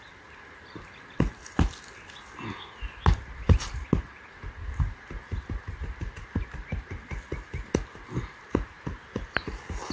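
Bare hands patting and pressing down loose, dry soil on a mound of earth. A few sharp slaps come in the first four seconds, then a long run of quicker, softer pats.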